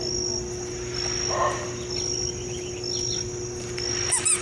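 Insects chirping in a steady rhythm, about two chirps a second, over a low steady hum. Near the end come two short, loud, high-pitched squeaks.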